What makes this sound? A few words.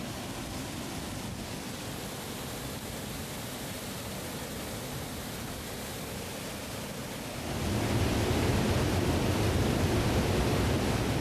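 waterfall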